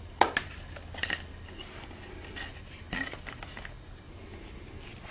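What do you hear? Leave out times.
Irregular light metallic clicks and knocks, a few of them sharp, with some rustling, as gloved hands work a timing belt onto the cam sprockets and idler pulleys of a Subaru engine. A steady low hum runs underneath.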